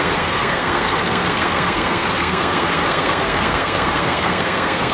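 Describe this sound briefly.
Rain falling steadily: a dense, even hiss and patter of drops.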